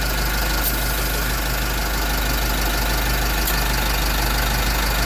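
Automatic tyre inflator running with its air chuck on a light-truck tyre valve: a steady hiss over a low mechanical hum.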